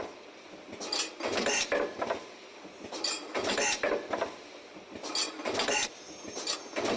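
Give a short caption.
QGQ750 automatic aerosol filling line running.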